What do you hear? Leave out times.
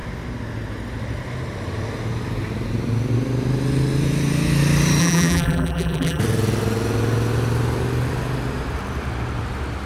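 City street traffic: a motor vehicle approaches and passes close by.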